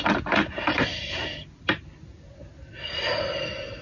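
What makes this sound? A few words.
cosmetic containers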